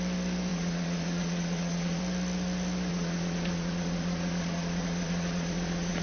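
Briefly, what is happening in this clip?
Steady electrical hum on the recording, a constant low buzz with a faint high whine over background hiss.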